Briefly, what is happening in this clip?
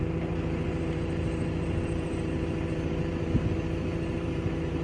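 Heavy-equipment diesel engine idling steadily at a constant pitch, heard from inside a wheel loader's cab.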